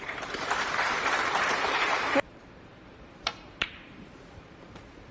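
Audience applauding, cut off abruptly about two and a half seconds in. Then two sharp clicks less than half a second apart: a snooker cue tip striking the cue ball and the cue ball hitting an object ball.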